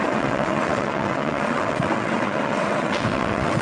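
Steady room noise, a hiss with a low rumble under it, with a couple of faint taps from a marker on the whiteboard.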